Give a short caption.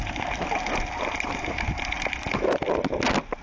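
Underwater water noise picked up by a camera in the sea: muffled sloshing and gurgling with repeated low surges and scattered sharp clicks.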